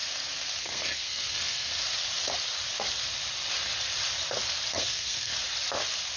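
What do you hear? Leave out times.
Sliced pork sizzling as it fries in a steel wok, with a metal spatula scraping and clicking against the pan at irregular moments.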